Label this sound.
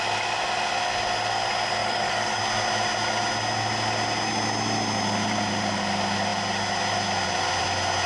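drill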